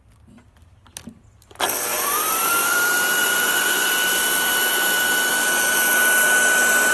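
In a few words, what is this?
floor polisher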